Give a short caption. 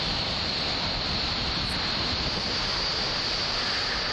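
Category 3 hurricane eyewall wind blowing with wind-driven rain, loud and unbroken, buffeting the microphone.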